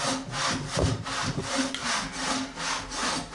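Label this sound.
saw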